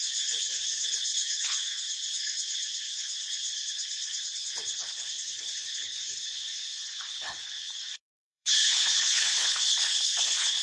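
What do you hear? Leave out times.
Steady chorus of insects, a high even drone with a slight pulse.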